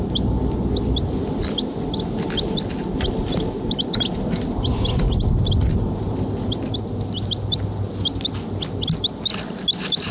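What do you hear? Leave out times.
Rhode Island Red chicks, about two weeks old, peeping in many short, high cheeps.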